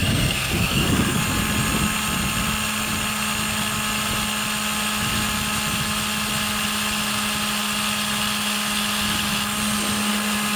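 Cordless drill running at high speed, boring through a plastic licence plate: a steady motor whine that rises slightly as it spins up at the start, then holds a constant pitch.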